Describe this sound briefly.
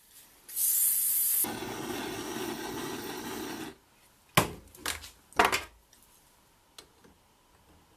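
Freeze spray hissing from an aerosol can onto the crankshaft journal in two bursts, chilling it for a shrink fit.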